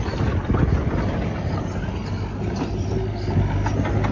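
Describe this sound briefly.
Heavy diesel earthmoving machinery running steadily, with scattered knocks and clanks over the engine hum.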